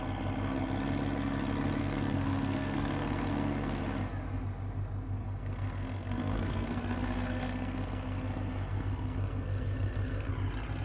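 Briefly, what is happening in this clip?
Diesel engine of a hydraulic excavator running, heard from inside its cab.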